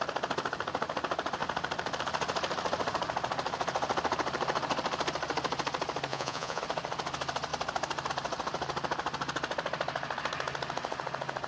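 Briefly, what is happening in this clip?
Small tour helicopter's engine and rotor running, first at a distance on its pad.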